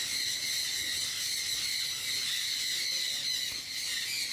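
A flock of Indian ringneck parakeets screeching together in a continuous, high-pitched din.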